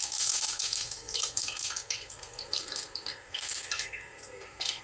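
Fennel seeds crackling and popping in hot oil as they temper. The pops come thick and fast for the first couple of seconds, then thin out to scattered crackles.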